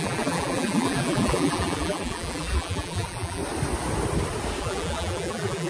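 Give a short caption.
Small surf breaking and washing up on a sandy beach, with wind on the microphone.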